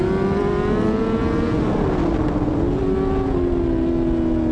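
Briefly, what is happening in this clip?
Sport motorcycle engine heard while riding.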